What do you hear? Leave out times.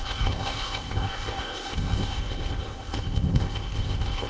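Mountain bike rattling and knocking over a wet stone-flagged track, with wind buffeting the microphone throughout.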